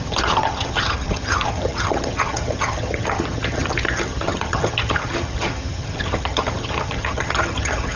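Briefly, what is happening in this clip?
A dog licking and crunching up cookie crumbs: faint, irregular small crunches and wet licks, with a few louder crunches.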